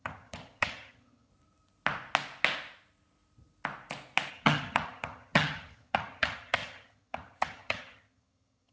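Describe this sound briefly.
Flamenco dancer's shoes striking the floor in zapateado footwork: sharp heel and toe strikes in quick runs of three to five, separated by short pauses, each ringing briefly in the room.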